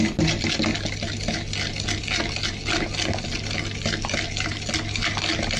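Wet pancake batter being stirred by hand with a metal mixer beater in a glass bowl: a run of soft wet clicks and scraping that stops suddenly near the end.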